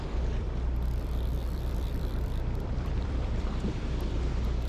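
Fishing boat's engine running steadily as a low hum, with wind buffeting the microphone and sea noise.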